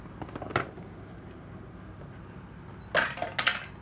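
Hard plastic cordless drills knocking and clattering as they are handled and set down on a tiled floor. There are a few light clicks about a second in, then a louder burst of knocks and rattles around three seconds in.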